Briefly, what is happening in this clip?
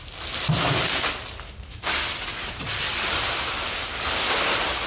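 Gold-wrapped fortune cookies being gathered by hand off a hard floor and dropped into a plastic bin: the wrappers crinkle and rustle in repeated bursts, with a few sharp knocks.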